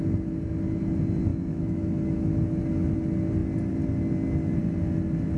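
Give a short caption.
Jet airliner cabin noise beside a wing-mounted engine while taxiing onto the runway for takeoff: a loud, steady rumble with a steady engine hum.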